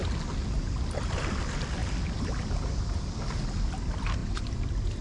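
Steady rush of churning water from a dam spillway outflow, with a heavy low rumble of wind on the microphone and a few faint clicks of handling.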